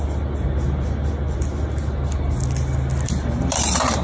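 Metal nail instruments clinking against a stainless-steel tool tray: a quick cluster of sharp clicks near the end, over a steady low hum.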